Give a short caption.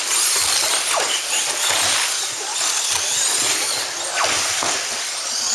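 Electric RC race cars running on a carpet track. Their high motor whines rise and fall in pitch as they speed up and slow down, over a steady hiss.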